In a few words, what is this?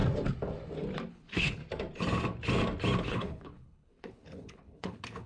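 cordless drill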